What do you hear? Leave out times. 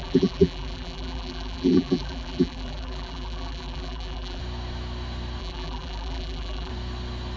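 Hard disk drive powering up.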